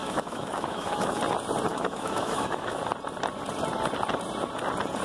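Wind buffeting the bike-mounted microphone over the steady noise of an electric bike's tyres rolling on a loose gravel road.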